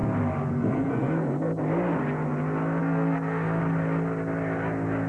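Drag-race car engine at full throttle running down the strip; its pitch dips and climbs back a couple of times in the first two seconds, then holds steady.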